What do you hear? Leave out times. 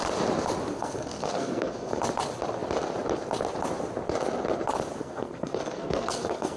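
Many fireworks going off at once: a dense, continuous crackle of bangs and pops from firecrackers and rockets.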